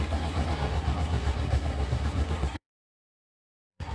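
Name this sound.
motorcycle engine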